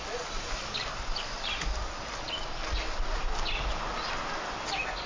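Outdoor ambience: scattered short bird chirps over a low, steady rumble.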